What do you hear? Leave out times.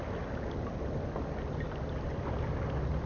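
River water flowing and lapping against shelf ice at the bank: a steady wash of water with a low rumble underneath.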